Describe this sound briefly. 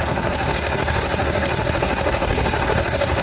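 Multi-needle embroidery machine running steadily, its needle stitching fast and evenly through quilted fabric.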